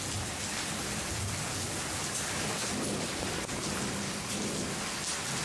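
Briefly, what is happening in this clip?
Thunderstorm: steady rain hissing throughout, with thunder rumbling low underneath and swelling up several times.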